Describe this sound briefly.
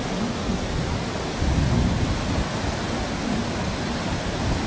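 The Hukou Waterfall on the Yellow River: a huge volume of water pouring and crashing over the falls, heard as a steady rushing noise.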